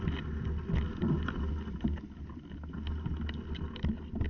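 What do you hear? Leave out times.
Mountain bike riding fast over rough, stony singletrack, heard through a camera mounted on the bike: a steady low rumble of tyres and frame vibration with frequent knocks and clicks as the bike jolts over stones.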